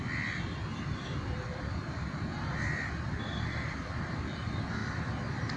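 A bird giving a few short, separate calls over steady low background noise.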